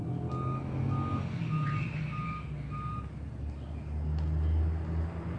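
Vehicle reversing alarm beeping, five short beeps at one steady pitch a little over half a second apart, then a pause, over a low engine rumble.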